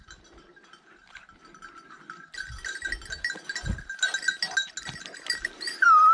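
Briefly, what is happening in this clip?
A pack of hunting dogs baying on the trail of wild boar: many short, quick yelps.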